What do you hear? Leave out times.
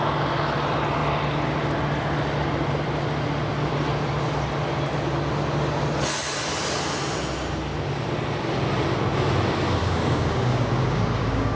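Heisei Chikuho Railway 400-series diesel railcar running as it pulls away, its engine note steady with a faint whine rising in pitch as it gathers speed.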